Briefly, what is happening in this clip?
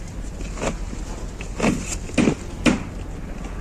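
Goat kids grazing close by: soft, scattered tearing and rustling of grass and leaves as they bite at the plants.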